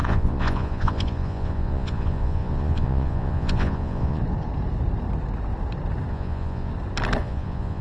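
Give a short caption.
Riding noise from a moving bicycle: wind buffeting the microphone with a steady rumble of tyres on the road, broken by irregular rattles and clicks from the bike as it rolls over bumps.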